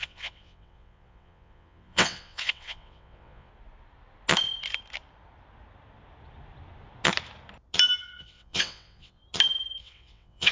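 Umarex RP5 CO2 pump-action air rifle firing a string of shots. About a dozen sharp cracks come singly or in quick pairs, several followed by a short metallic ring.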